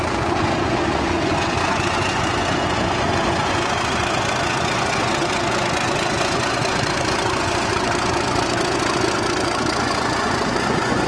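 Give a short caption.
Two Class 37 diesel-electric locomotives pulling away under power, their English Electric V12 diesel engines running hard as they accelerate past.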